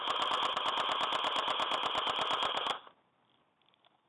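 An airsoft rifle firing one long full-auto burst, about a dozen shots a second for about three seconds, then stopping abruptly.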